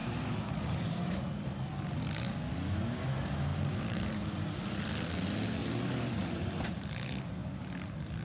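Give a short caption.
Many street-stock demolition derby cars' engines revving hard all at once, pitches rising and falling as they accelerate, with scattered crunching impacts of cars ramming each other.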